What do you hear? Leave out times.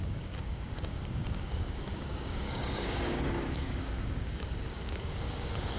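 Steady wind buffeting the microphone over a low rumble while riding along a rain-soaked path.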